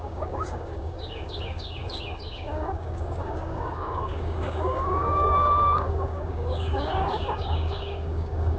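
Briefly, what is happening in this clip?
Chickens clucking and calling.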